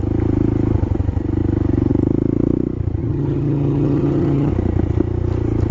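Honda Grom's single-cylinder engine running as the small motorcycle rides a dirt trail, the throttle easing off and picking up again a few times.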